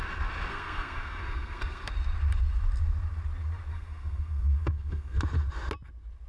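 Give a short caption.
Inline skate wheels rolling over asphalt at speed, a steady whir, under wind buffeting the microphone.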